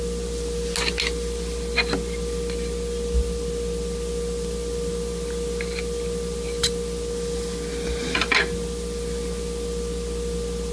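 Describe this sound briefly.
Light plastic clicks and taps from an Edge Eyewear goggle's clear lens and prescription insert being handled and fitted to the frame.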